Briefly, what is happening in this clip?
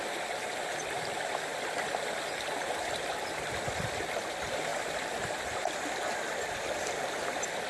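Steady rush of shallow river water flowing over the riverbed.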